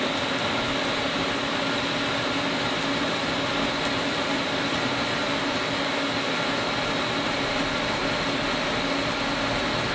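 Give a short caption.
TIG welder running with the arc lit.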